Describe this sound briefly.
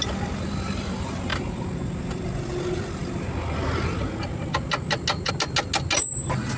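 A vehicle engine idling nearby as a steady low hum, with faint metal clinks as a truck's clutch cover assembly is handled.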